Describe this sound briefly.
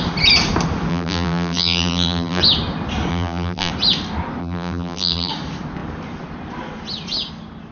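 Birds chirping.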